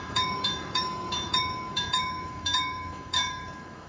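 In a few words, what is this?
crossing bell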